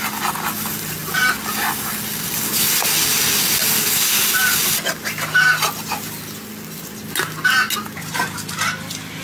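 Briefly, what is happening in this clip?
Egg and climbing wattle (cha-om) batter sizzling and frying in hot oil in a frying pan, with metal spatula scrapes and clicks against the pan.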